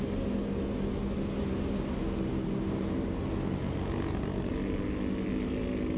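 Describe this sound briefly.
Yamaha MT-09 motorcycle's inline three-cylinder engine running at a steady cruise.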